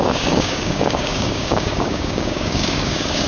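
Wind buffeting the microphone over choppy water, with waves splashing against the side of a small boat.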